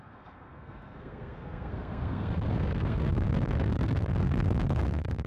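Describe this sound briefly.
Wind rushing over an outside-mounted camera microphone, with tyre and road noise, from a Tesla electric car accelerating hard on track.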